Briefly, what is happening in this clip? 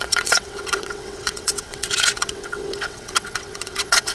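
Kitchen cleanup clatter.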